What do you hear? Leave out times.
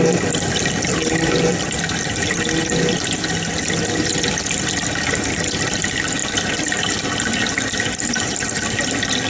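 Steady running and dripping water in a fish tank.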